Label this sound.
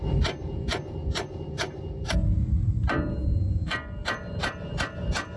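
hammer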